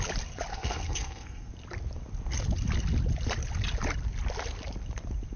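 A hooked redfish thrashing and splashing at the surface beside a kayak as it is landed by hand: irregular splashes and knocks over a low wind rumble on the microphone.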